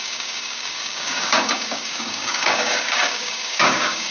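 Metal baking tray being taken out of a countertop toaster oven with a cloth and set down: three sharp metallic clatters over a steady hiss.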